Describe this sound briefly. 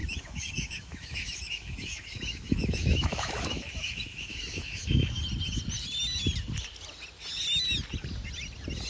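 Young mallards peeping.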